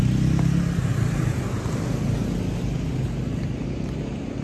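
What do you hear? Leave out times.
A motor vehicle passing close by on the road.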